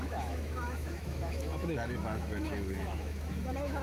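People talking nearby and in the background over a steady low hum.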